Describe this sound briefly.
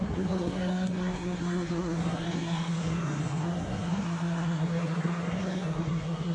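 BTCC touring cars' turbocharged 2.0-litre four-cylinder engines running hard as the cars pass at race speed. The engine note steps down in pitch a few times.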